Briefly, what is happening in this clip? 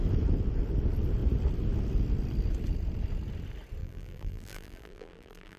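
Wind buffeting the microphone of a camera riding on a mountain bike at speed on a dirt trail, a loud low rumble mixed with tyre noise.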